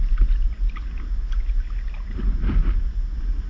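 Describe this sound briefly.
Stand-up paddleboard paddle stroking through the water: several irregular strokes with splashing, over a steady low rumble.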